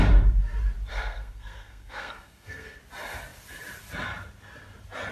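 A heavy medicine ball dropped on a rubber gym floor, its low boom dying away at the start, followed by an exhausted athlete's rapid, heavy panting after a set of wall balls.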